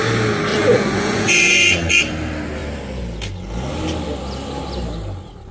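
A vehicle horn honks twice, about a second in: one toot of under half a second, then a shorter one. An engine runs low underneath.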